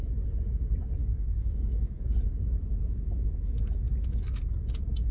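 Steady low rumble of a car idling, heard from inside the cabin. About three and a half to four and a half seconds in there are a few small clicks from a plastic soda bottle being capped.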